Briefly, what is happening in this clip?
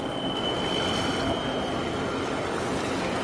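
Steady wash of wind and water as a large container ship moves past under way.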